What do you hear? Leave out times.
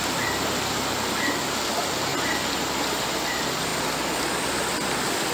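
Shallow stream running over a stony bed: a steady rush of water.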